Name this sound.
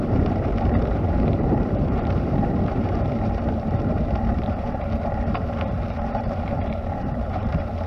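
wind noise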